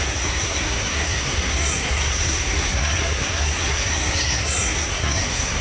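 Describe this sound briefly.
Forest ambience: a steady high-pitched insect drone with scattered short bird chirps, over a constant low rumble and hiss.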